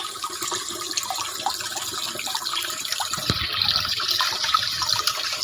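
Water splashing and trickling steadily in a black plastic tank pond, with many small drips and plops.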